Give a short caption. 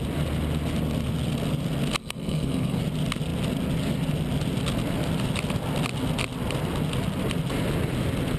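Steady rush of wind over a bicycle-mounted camera's microphone, with tyre and road noise from riding at speed.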